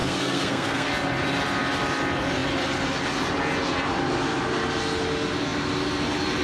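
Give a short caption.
Several Formula 1 racing hovercraft running at once, their engines and propellers making a loud, steady drone of overlapping pitches that slide up and down as the pilots throttle through the course.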